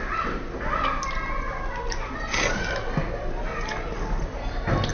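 A metal spoon pushing into a soft cream-filled chocolate cake, with soft squishing and a few sharp clicks scattered through.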